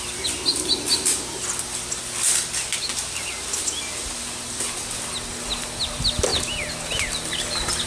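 Small birds chirping, short quick chirps scattered throughout, over a steady low hum, with a few soft low thumps about six seconds in.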